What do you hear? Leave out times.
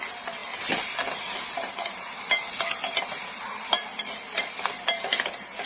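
Masala sizzling in oil in an aluminium pot while a wooden spoon stirs it, knocking and scraping against the pot's sides.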